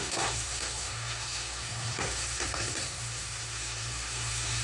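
Sliced onions and green onion sizzling in oil in an aluminium pot while a spoon stirs them, knocking and scraping against the pot a few times in the first three seconds.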